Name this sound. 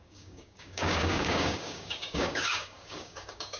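play tunnel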